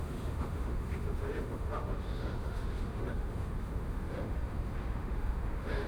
Poznan, Lazarz district, on the corner in front of the old train station - taxi drivers
(binaural) taxi drivers talking their taxi stories and stamping their feet in the cold. some night traffic. a few steel wires clinging on the poles. announcements from train station's megaphones. rumble of the nearby escalator.
Poznań, Poland, 28 November 2014